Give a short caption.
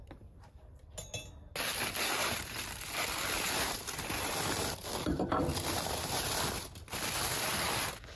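Aluminium foil crinkling and tearing in long, loud stretches as a foil-wrapped roast is unwrapped.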